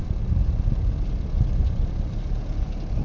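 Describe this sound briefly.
Homemade tractor's engine, taken from an old Dacia car, running steadily with a low rumble.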